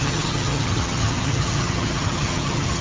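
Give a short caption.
Artesian Spas South Seas 748B hot tub with its jets running.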